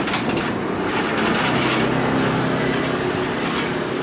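Stainless-steel passenger coaches rolling past close by: a steady rush of wheels on the rails with repeated sharp metallic clacks, swelling about one and a half seconds in.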